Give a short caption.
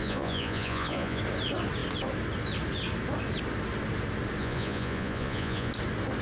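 Baby chicks peeping.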